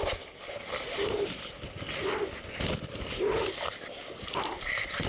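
Rustling and sharp knocks as a helmet camera is jostled through brush and grass, with short voice-like calls repeating about once a second.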